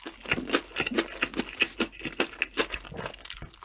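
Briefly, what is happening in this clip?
Close-miked eating: a person bites and chews burgers, the first a crispy fried chicken burger, with a crunch. The mouth sounds are dense and irregular, with a few short pauses between bites.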